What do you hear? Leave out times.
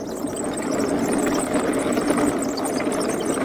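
Homebuilt wooden tank driving on grass, its dual NPC Black Max 3.8 HP electric motors and wooden-slatted tracks making a loud, steady hum.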